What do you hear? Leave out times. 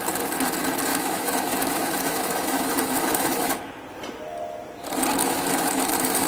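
Powered 56 mm acetabular reamer on the MAKO robotic arm, running as it grinds bone in the hip socket.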